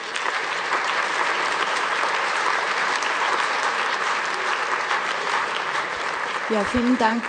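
Audience applauding steadily for several seconds, the clapping thinning out near the end.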